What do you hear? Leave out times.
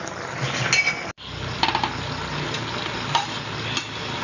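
Metal spoon stirring a simmering coconut-milk sauce with scallops in an aluminium wok.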